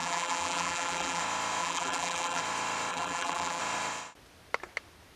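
An electric motor running steadily with a dense whine, cutting off suddenly about four seconds in, followed by two light taps.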